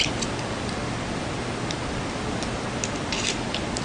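Small, scattered clicks and rubs of a Neutrik cable jack's metal and plastic parts being handled and fitted together, a few near the start and a cluster in the last couple of seconds.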